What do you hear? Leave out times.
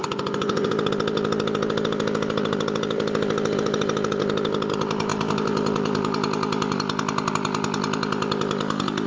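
Husqvarna L65 65cc two-stroke chainsaw idling.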